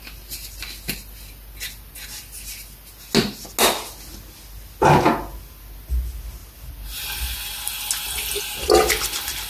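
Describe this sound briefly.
Water splashing at a bathroom sink as hands wash the face with cleanser, with scattered small knocks and splashes.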